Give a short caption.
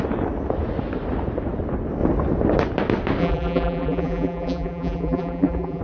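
Many fireworks and firecrackers going off across a city at once: a continuous crackle and rumble of bursts, with a handful of sharper bangs standing out above it.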